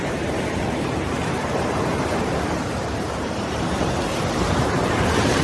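Steady wash of sea surf and wind on an open beach, swelling louder about four and a half seconds in.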